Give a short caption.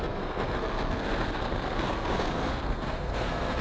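Steady rushing wind and road noise buffeting the microphone of a camera mounted on a moving motorcycle at cruising speed, with no clear engine note above it.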